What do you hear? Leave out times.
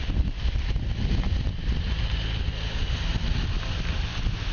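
Mercedes SL63 AMG's twin-turbo V8 running as the car slides sideways through a drift on wet tarmac, heavily buffeted by wind noise on the microphone.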